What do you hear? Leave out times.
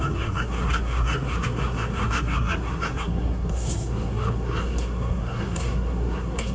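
Wire whisk stirring thick banana and cornstarch pudding in a small non-stick pan: irregular ticking of the wires against the pan and the thick mixture squelching.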